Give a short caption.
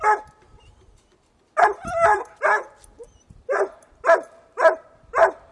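Four-month-old black and tan coonhound pup tree-barking at a caged raccoon.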